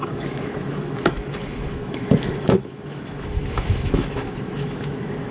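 Scissors snipping a small toy free of its card backing: a few short sharp clicks and snips, the loudest nearly two and a half seconds in, with light handling of the packaging.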